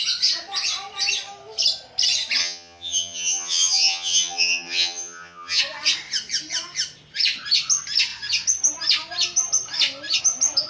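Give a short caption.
Long-tailed shrike (cendet) singing long, loud runs of rapid high chirps, including sparrow-like chirps that mimic the Eurasian tree sparrow. The notes come in dense unbroken strings for most of the time.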